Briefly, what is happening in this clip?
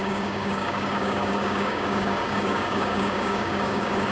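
Vertical milling machine running a hole saw through metal plate: a steady motor hum with the grinding rasp of the saw cutting.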